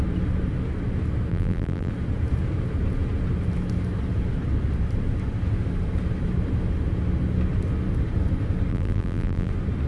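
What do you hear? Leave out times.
Jet airliner cabin noise on final approach: the engines and rushing air make a steady low drone with a faint hum through it.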